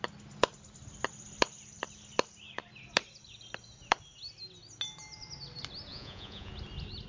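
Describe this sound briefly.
Hard shell of a wood apple struck again and again with a small steel tumbler to crack it open.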